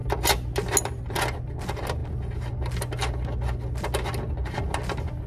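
Light metallic clicking from the hand tools of a rivet nut setting tool as its screw is backed out of a freshly set rivet nut. The clicks come about two a second at first and thin out after a couple of seconds, over a steady low hum.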